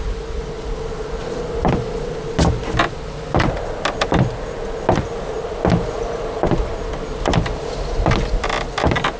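Slow, evenly spaced knocks, about one every 0.8 seconds, starting about two seconds in, over a faint steady hum.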